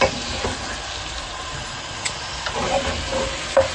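Food frying in oil in an aluminium pot, sizzling softly while a wooden spoon stirs and scrapes through it. A few sharp knocks of the spoon on the pot, the loudest near the end.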